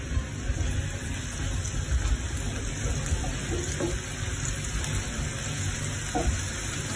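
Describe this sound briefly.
Sliced mushrooms sizzling in oil in a nonstick frying pan, the hiss growing slowly louder, with a few light knocks of a wooden spatula as the slices are turned.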